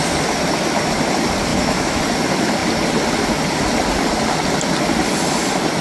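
Steady rush of flowing water, with one faint tick about four and a half seconds in.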